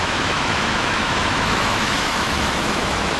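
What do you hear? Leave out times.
Heavy rain pouring steadily onto a city street, a dense even hiss, with brief low rumbles underneath now and then.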